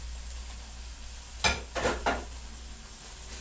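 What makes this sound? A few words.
frying pan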